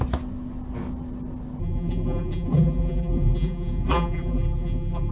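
Tools and a reel of solder being moved about and set down on a workbench: a few sharp knocks, the two loudest about two and a half and four seconds in, over a steady low hum.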